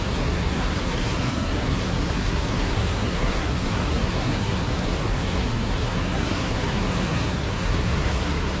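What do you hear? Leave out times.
Mountain river rapids and waterfall rushing: a steady, even water noise with no let-up.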